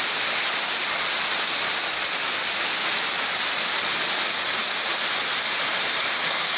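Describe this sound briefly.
A thin waterfall pouring off a rock overhang and splashing onto stones and into a shallow pool: a steady rushing hiss.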